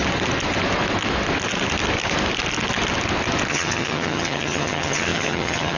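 Foil wrapper of a blind-bag collectible figure crinkling as it is handled and torn open by hand, a quick irregular run of crackles over steady background noise.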